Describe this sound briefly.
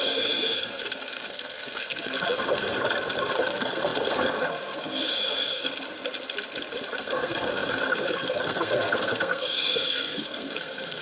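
Scuba diver breathing through a demand regulator underwater.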